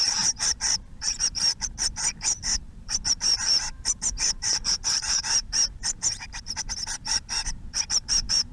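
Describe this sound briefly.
A brood of tit nestlings begging inside a nest box.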